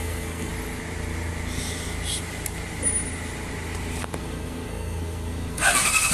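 Hot Honda CBR motorcycle engine is switched off and stops, leaving a steady hum from the electric radiator fan with a couple of clicks. About five and a half seconds in, the starter motor cranks and the engine fires and runs again at the end. This is a hot restart that succeeds after a new crank position sensor was fitted, the cause of the bike failing to start when hot.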